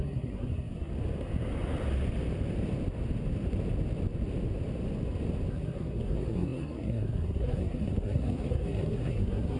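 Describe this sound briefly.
Wind rushing over a helmet-mounted GoPro HD Hero's microphone on a moving bicycle.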